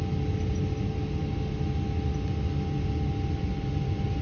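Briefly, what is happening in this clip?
Boeing 777-300ER's GE90 jet engines running at a steady setting, heard inside the cabin as the aircraft rolls along the ground: a deep, even rumble with a constant hum on top.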